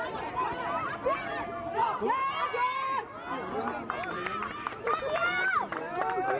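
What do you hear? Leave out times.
Many voices of touchline spectators shouting and calling out at once, overlapping and rising and falling in pitch.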